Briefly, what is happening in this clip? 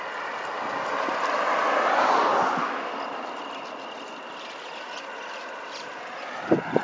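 Several vehicles passing one after another on a road, their tyre and engine noise swelling and fading.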